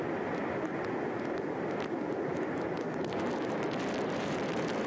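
Soyuz rocket's liquid-fuelled core and four strap-on booster engines firing at liftoff: a loud, steady rumble with a crackle that grows denser from about three seconds in.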